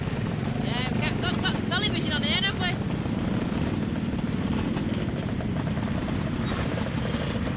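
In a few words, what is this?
scooter engine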